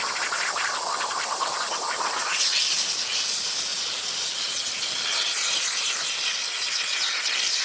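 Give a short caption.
CNC plasma cutter torch cutting steel plate: the plasma arc makes a loud, steady hiss.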